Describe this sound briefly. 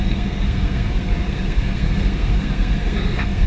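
Cabin noise of an Airbus A320 taxiing: a steady low rumble from the idling engines and rolling gear.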